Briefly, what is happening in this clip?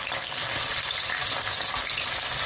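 Sliced onions frying in hot cooking oil in a karahi: a steady sizzle with many small crackles, the oil bubbling hard around onions just added to it.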